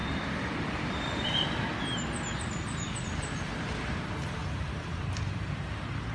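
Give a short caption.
Steady road traffic noise.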